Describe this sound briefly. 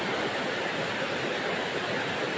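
Steady rush of a shallow river running over rocks.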